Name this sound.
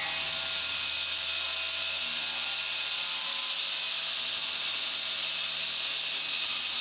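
circular saw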